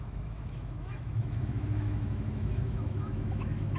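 A motor running: a steady low hum with a thin high whine over it, starting about one and a half seconds in.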